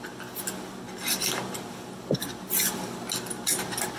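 Rolled paper tubes scraping and rustling against cardboard as they are pushed into a cardboard tube, in several short scratchy bursts.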